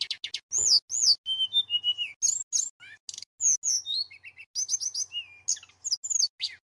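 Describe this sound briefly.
Male tledekan gunung, a caged blue flycatcher, singing continuously: a rich, varied run of clear whistles, trills and quick chirps, phrase after phrase with only short gaps.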